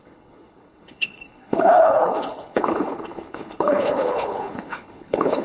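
Tennis rally: sharp racket-on-ball strikes about once a second, four of them. The first and third strikes each come with a long, falling shriek from the woman hitting the ball.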